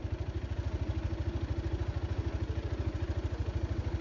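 A vehicle engine idling close by, a steady, fast, even low throb.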